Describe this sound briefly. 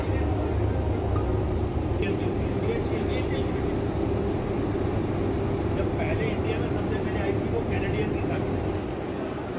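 Steady machinery noise of a basement plant room with pumps and tanks.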